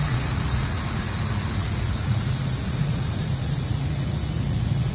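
Steady high-pitched insect chorus, a continuous drone with no breaks, over a faint low rumble.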